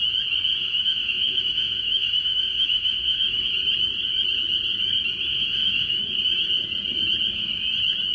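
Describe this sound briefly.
A dense chorus of spring peepers: a steady, unbroken mass of high-pitched overlapping peeps. Other tree frogs call more faintly and lower beneath them.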